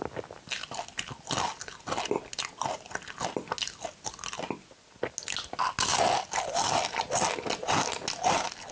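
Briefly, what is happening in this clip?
Close-miked crunching and chewing of okra pods: a dense run of crisp, crackly crunches.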